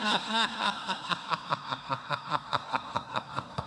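A man's theatrical horror-villain laugh, a long run of "ha"s repeating about four to five times a second.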